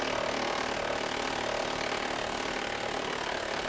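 Handheld cordless power tool running steadily at full speed, driving a rusted fastener on the trailer hitch under the bumper.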